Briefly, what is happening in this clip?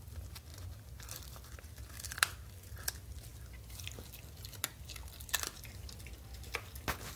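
Small dog chewing a roasted corn cob, biting the kernels off it with irregular, sharp crunches.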